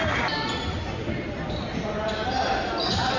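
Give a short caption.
Basketball dribbled and bouncing on a hardwood gym floor during play, with voices of players and spectators calling out throughout, in a large gym.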